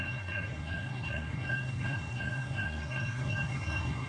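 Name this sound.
crossing bell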